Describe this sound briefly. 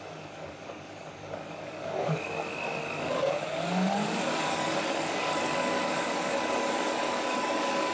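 High-performance blender motor puréeing a thick pea-and-dill cream.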